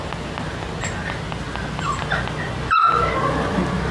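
Golden retriever puppy giving a few faint whines, then one sharp, high yip about three seconds in.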